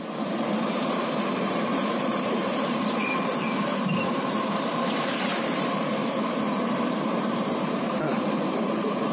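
Steady hissing roar with a faint high whine from the burner fire under a large aluminium cooking pot, with a small knock or two.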